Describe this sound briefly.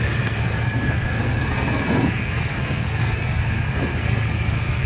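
Hummer H2's V8 engine running in a steady low drone as the truck crawls up a steep, rutted dirt slope.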